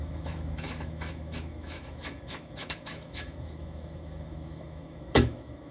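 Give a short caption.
Ratcheting wrench clicking in short, quick runs as the sway bar end link's bottom nut is turned.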